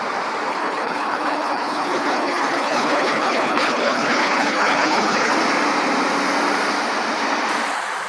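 A lorry driving past on the road: engine hum and tyre noise grow louder, then fall away about seven and a half seconds in.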